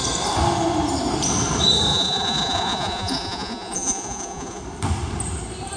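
Basketball sneakers squeaking on a hardwood gym floor in many short, high squeals, with a basketball bouncing, the clearest thump about five seconds in. It all echoes in the large gym hall.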